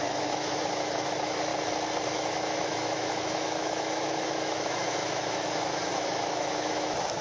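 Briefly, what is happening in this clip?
Kawasaki KLR650 single-cylinder dual-sport motorcycle engine running under way, heard over steady wind and road noise.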